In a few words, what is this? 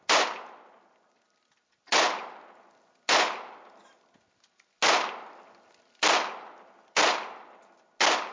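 rifle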